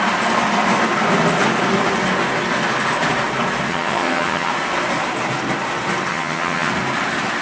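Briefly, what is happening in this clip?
Distler H0 battery-powered toy train running steadily round the track.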